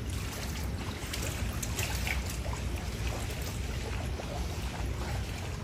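Harbour water gently lapping and trickling over a steady low rumble.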